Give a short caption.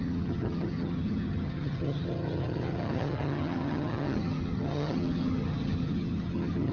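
Thumpstar 190 pit bike's single-cylinder four-stroke engine under hard riding, heard onboard: the engine note climbs and falls over and over as the throttle is opened and chopped, with brief breaks in the note.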